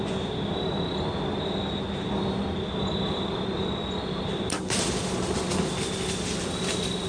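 A bow shot about four and a half seconds in: a sharp crack of the released string, followed a split second later by a second smack as the arrow strikes the deer. A steady drone of insects runs underneath.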